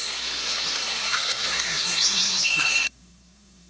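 Outdoor field ambience: a steady hiss with a few quick rising bird chirps and one short whistled note. It cuts off abruptly about three seconds in, leaving only faint tape hiss.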